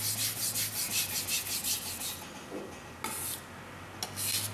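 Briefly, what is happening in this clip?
A gyuto blade being sharpened on an Okudo suita natural whetstone: repeated back-and-forth scraping strokes of steel on wet stone.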